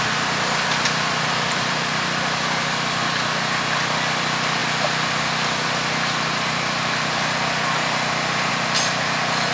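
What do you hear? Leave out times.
Steady outdoor background noise with a constant low hum and a few faint, scattered clicks; no regular hoofbeat rhythm stands out.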